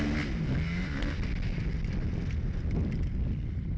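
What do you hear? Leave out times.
Kawasaki KX250F four-stroke single-cylinder motocross engine revving up and down through the gears, heard very loud on board from a helmet camera.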